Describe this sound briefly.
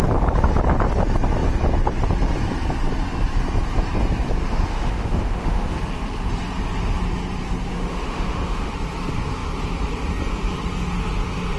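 Wind buffeting the microphone, with a low steady drone of ship and boat engines underneath.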